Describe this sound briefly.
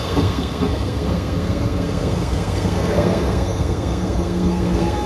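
CP 2300 series electric multiple unit running on its Siemens/EFACEC 1TB2222-OTAO3 three-phase asynchronous traction motors.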